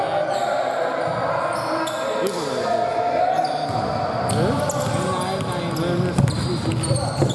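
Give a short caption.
A basketball game on a hardwood indoor court: the ball bouncing as it is dribbled, with scattered impacts and players' voices ringing through the hall.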